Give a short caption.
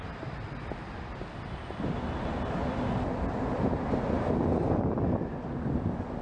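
Bombardier Flexity Outlook trams running along the tracks with street traffic: a steady rumble of wheels and motors with a low hum.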